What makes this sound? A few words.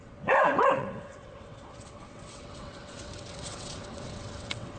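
dog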